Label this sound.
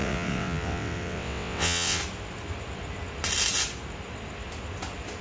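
arc welder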